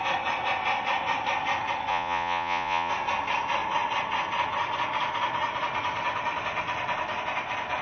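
HO-scale model train of vans and passenger coaches rolling past on the track, with a steady, fast rhythmic beat that fades a little toward the end.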